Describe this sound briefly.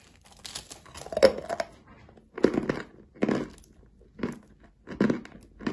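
Close-miked biting and chewing of a large chunk of edible chalk.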